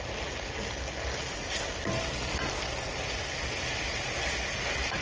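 Ground beef and sausage with peppers and onions sizzling in a skillet as a wooden spatula stirs it, with a few sharp clicks of the spatula against the pan: two about two seconds in, half a second apart, and one near the end.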